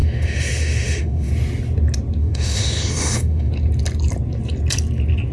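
A man slurping noodles in two long sucking draws, then chewing with small wet clicks, over a steady low hum.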